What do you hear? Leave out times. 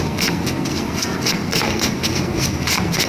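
A deck of word cards being shuffled by hand.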